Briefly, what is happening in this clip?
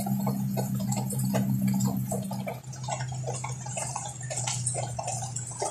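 Rainwater dripping and pattering irregularly onto wet surfaces under a hiss of rain.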